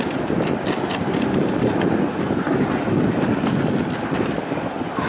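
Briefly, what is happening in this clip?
Dog sled running over packed snow: a steady scraping hiss of the runners and the team's movement, with wind buffeting the microphone.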